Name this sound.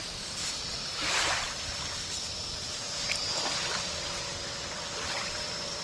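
RC boat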